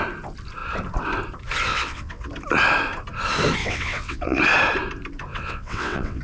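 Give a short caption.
An angler breathing hard, with repeated gasps and huffs, while fighting a hooked barramundi.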